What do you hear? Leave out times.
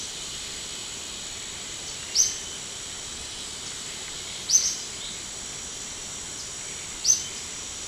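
Steady high-pitched insect drone.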